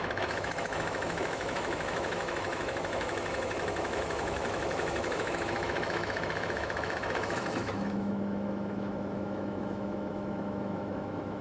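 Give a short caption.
Metal lathe running with a steady high whine while a cutting tool faces the front of a cast flywheel, with stretches of hissing cutting noise.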